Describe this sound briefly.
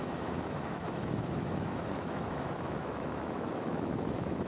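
Ships' horns and steam whistles blowing a salute.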